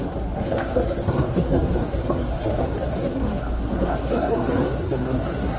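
Wheeled metal trolley loaded with crates of king coconuts rolling along with a steady low rumble, a single click about half a second in, under people's voices.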